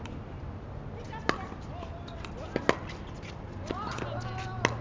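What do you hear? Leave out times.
A pickleball rally: sharp, hollow pops of paddles striking a plastic pickleball, irregularly spaced.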